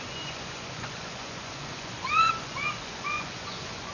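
A young macaque's coo calls: three short, high calls in quick succession about two seconds in, each rising then falling in pitch, the first the loudest.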